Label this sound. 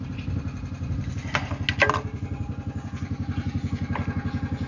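ATV engine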